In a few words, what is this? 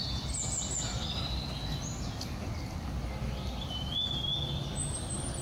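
bird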